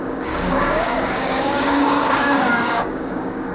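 A sharp click, then the tiny electric motor of a Z scale model locomotive runs with a high-pitched whine for about two and a half seconds and cuts off suddenly.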